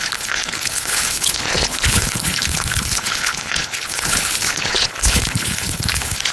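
ASMR foley crackling and crinkling, a dense run of sharp little clicks with a few soft low thuds, set to tweezers picking at a wound.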